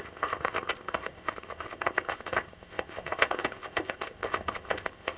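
Screwdriver working the screws on a hoverboard's casing: a fast run of small, irregular clicks and ticks.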